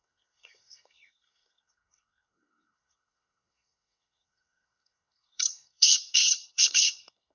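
Male black francolin calling: one burst of about five loud, harsh notes in quick succession, lasting about a second and a half, a little over halfway through.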